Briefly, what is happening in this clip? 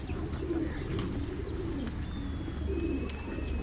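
A flock of domestic pigeons cooing continuously in an overlapping low warble, with occasional short higher chirps.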